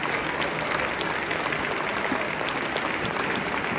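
Concert audience applauding: many hands clapping steadily, with no break or swell.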